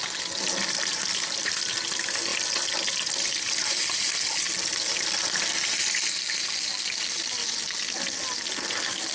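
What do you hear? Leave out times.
Tilapia frying in hot oil: a steady sizzle full of crackles and spits.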